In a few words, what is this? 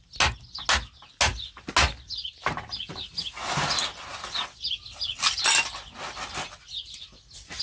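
hammer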